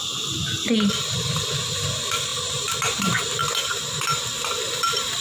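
Chili paste sizzling in a little oil in a non-stick frying pan, with a metal spatula clicking and scraping against the pan several times.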